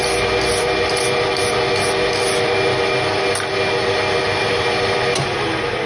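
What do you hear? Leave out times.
AL-1324 centre lathe running under power while single-point cutting a 1 mm pitch thread, a steady mechanical hum with whining gear tones, played back at double speed.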